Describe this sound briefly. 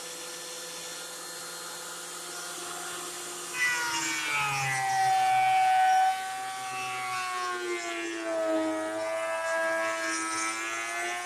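Ridgid 13-inch benchtop thickness planer running: a steady motor whine.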